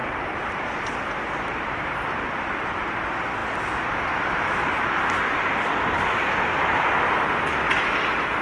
Berlaymont. Rue de la Loi, Bruxelles, Belgium - Berlaymont Ambience
Background sounds of traffic reflected in the Berlaymont building. Binaural recording